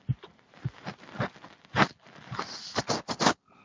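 A string of irregular sharp clicks and scraping rustles, coming thicker and faster with a hiss in the second half, like something being handled close to the microphone. Just before the end the clicks stop and a faint steady tone begins.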